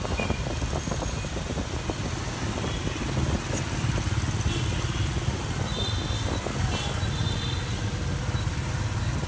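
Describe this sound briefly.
Steady low rumble of riding a motorbike through city traffic.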